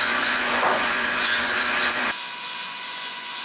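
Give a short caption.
Hand-held gas torch flame hissing while heating a brass part for silver soldering.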